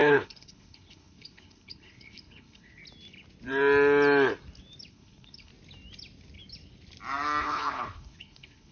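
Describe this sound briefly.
Cattle mooing.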